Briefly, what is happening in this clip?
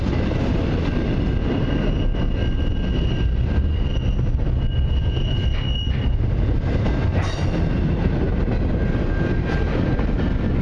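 Double-stack intermodal container well cars rolling past: a steady rumble of steel wheels on rail.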